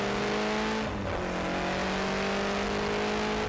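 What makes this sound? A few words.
car engine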